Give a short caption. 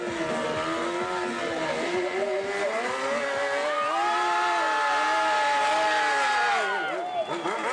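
Motorcycle engines revving up and down again and again during stunt riding, with tyre squeal from burnouts.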